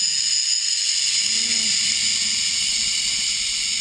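Zip-line trolley pulleys running fast along the steel cable: a steady high hiss with a thin continuous whine, over low wind rumble on the microphone.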